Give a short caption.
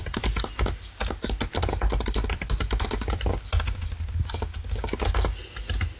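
Typing on a computer keyboard.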